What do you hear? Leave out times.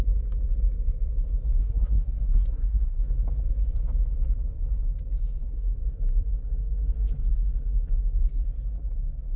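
Car driving over a rough dirt track, heard from inside the cabin: a steady low rumble of engine and tyres, with scattered light clicks and rattles.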